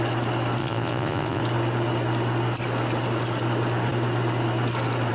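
Drill press motor running with a steady low hum while its bit drills holes through thin sheet-metal plate.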